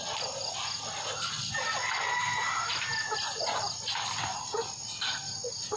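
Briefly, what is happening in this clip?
Chickens calling.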